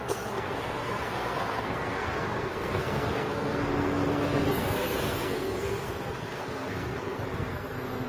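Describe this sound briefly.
Outdoor road traffic noise with wind on the microphone, a steady rush that swells and fades as vehicles pass.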